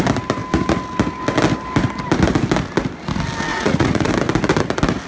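Fireworks display near its finale: a rapid, dense string of shell bursts and crackling bangs overlapping one another, with a steady held tone for about two seconds early in the string.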